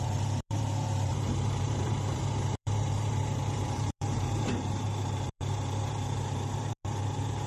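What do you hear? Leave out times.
Hydraulic straw baler running: a steady low machine hum.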